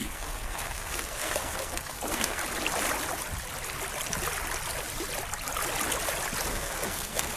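Choppy water lapping and sloshing against the side of a small boat, with wind buffeting the microphone.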